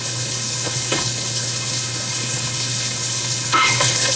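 Diced onions sizzling in hot oil in a stainless steel pot. About three and a half seconds in, a spoon stirs them, scraping and clinking against the pot.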